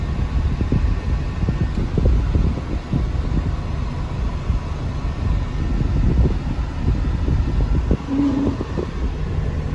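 Cummins ISX heavy-duty diesel idling, heard from inside the truck's cab as a steady low rumble. The rumble is uneven, rising and falling with no set rhythm.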